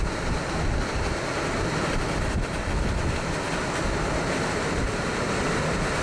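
Flooded river rushing in fast brown rapids, a steady dense hiss of water, with wind buffeting the microphone in irregular low thumps.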